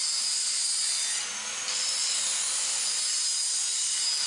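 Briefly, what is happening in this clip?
A few sharp metal clicks and clanks as tools and clamps are handled on the steel frame.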